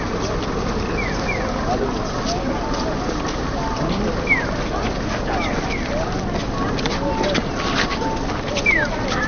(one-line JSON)
{"title": "Kita 3 Jonishi, Chuo Ward, Sapporo, Hokkaido Prefecture, Japan - Pedestrian warning sounds when crossing the road", "date": "2017-02-06 19:30:00", "latitude": "43.07", "longitude": "141.35", "altitude": "25", "timezone": "GMT+1"}